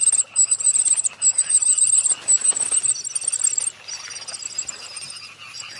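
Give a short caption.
Common cuckoo chick begging in a reed warbler's nest.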